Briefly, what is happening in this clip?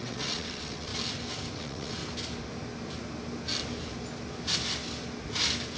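Backyard trampoline bouncing.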